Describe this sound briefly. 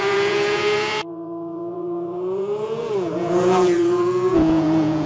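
Porsche 911 GT3 RS (992) 4.0-litre naturally aspirated flat-six revving hard on track. The pitch climbs with the revs and drops back at each gear change.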